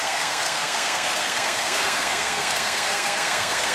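Stadium crowd cheering a touchdown, a steady, even wash of noise from thousands of voices.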